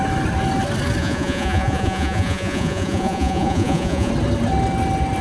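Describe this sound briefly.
Passenger train coaches rolling past on the rails with a steady rumble. Over it, a level-crossing alarm sounds two alternating tones, one high and one lower, in a steady repeating pattern.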